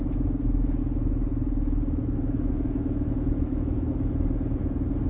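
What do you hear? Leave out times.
Steady drone of a lorry's diesel engine with road rumble, heard from inside the cab while driving along at a constant pace.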